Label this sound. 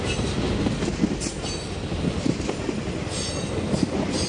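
freight train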